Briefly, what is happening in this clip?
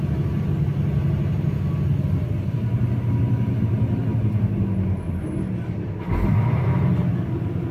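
Vehicle engine running steadily at road speed with tyre and road noise, heard from inside the cab.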